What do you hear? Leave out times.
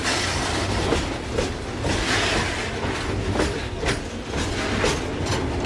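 Goods train wagons rolling directly overhead, heard from between the rails: a loud, steady rumble of steel wheels on the track, with a continual irregular clatter of clanks as the wheels cross the rail joints.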